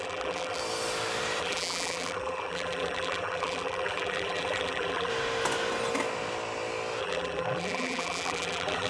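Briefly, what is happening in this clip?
Hydraulic pump of a scale RC Liebherr 944 excavator whining steadily, its pitch dipping and rising a few times as the boom and bucket are worked.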